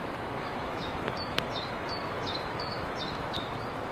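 A small songbird repeating a short, high, falling note about three times a second over a steady rushing outdoor background. Two sharp clicks come just before the calls begin.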